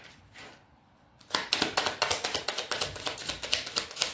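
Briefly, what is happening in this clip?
A deck of tarot cards being shuffled by hand.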